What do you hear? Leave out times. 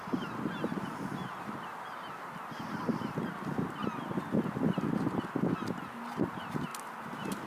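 Birds calling over and over in short calls, against uneven outdoor background noise.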